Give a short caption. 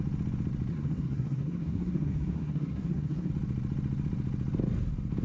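Motorcycle engine idling with a steady, fast exhaust beat.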